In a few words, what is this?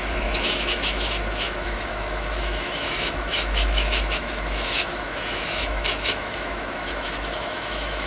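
paintbrush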